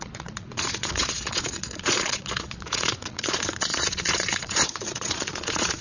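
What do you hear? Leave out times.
Small cardboard toy box being handled and its flaps pulled open, with scattered taps and scrapes.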